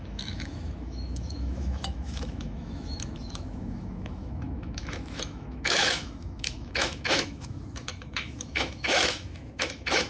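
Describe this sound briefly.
Hand tools clicking and clanking against metal on the bolts of a Mazda MX-5 mk1 engine during reassembly.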